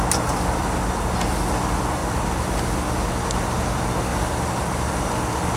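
F40PH-type diesel locomotive approaching slowly, its engine running with a steady low drone and the train rolling over the rails, with a few faint ticks.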